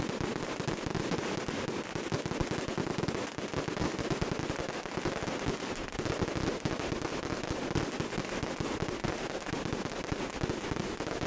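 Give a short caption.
Firecrackers and fireworks going off in a dense, unbroken barrage, hundreds of pops running together into one continuous crackle.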